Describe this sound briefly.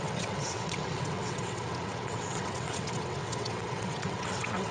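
A small long-haired dog licking and grooming another dog: soft, scattered wet licking clicks.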